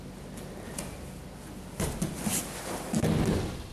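A judo uchimata throw: a few quick scuffs and steps on the mat, then a heavy thud about three seconds in as the thrown partner lands on the judo mat.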